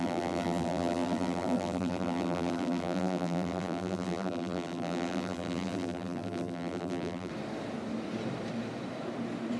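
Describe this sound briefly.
A 1936 Düwag tramcar running on its track.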